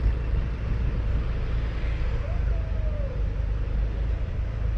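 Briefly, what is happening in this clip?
Street traffic running steadily: a low rumble of motor vehicles on the road.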